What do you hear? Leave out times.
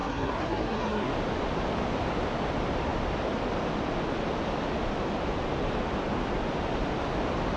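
Small surf breaking and washing over flat sand at low tide, a steady rush of noise mixed with some wind on the microphone.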